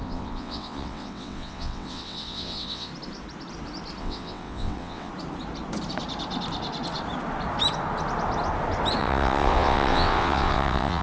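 Small birds chirping in quick, high trills on and off. A car passes on the road, its tyre and engine noise swelling to the loudest point about ten seconds in and then fading.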